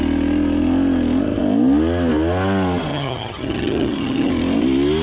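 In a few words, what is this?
dirt bike engine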